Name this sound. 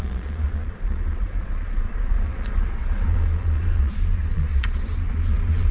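car engine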